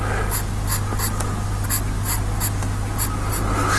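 Black felt-tip marker drawing short strokes on paper, a faint, even run of scratches about three a second.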